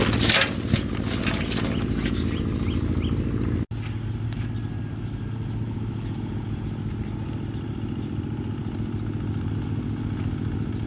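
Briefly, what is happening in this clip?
Motorbike engine running steadily on the move.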